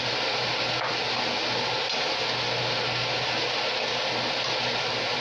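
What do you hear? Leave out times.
A spatula knocking and scraping against a frying pan while beef is stirred, sharp clicks coming at uneven intervals, about eight in all. Under them runs a steady hiss with a low hum.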